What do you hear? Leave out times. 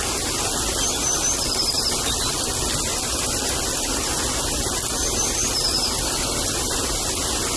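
Steady rain falling, with a small bird giving a short high two-note chirp.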